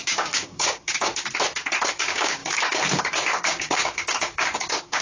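A small audience clapping hands in applause, a quick irregular patter of claps that thins out near the end.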